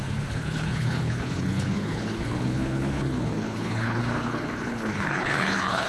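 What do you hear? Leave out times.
A large road vehicle, such as a truck or bus, passes with its engine running.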